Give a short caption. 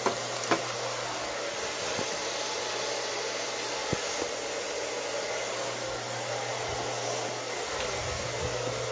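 Steady whirring blower noise with a constant low hum, like a small electric fan or hair-dryer motor running.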